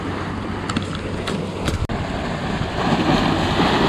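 Small ocean waves washing and splashing against the boulders of a rock jetty, the surf swelling louder about three seconds in.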